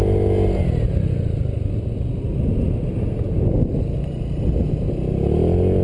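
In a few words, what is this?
scooter engine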